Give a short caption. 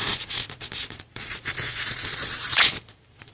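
Crackling and scratching as hands work at a Pebble smartwatch's glued faceplate over newspaper.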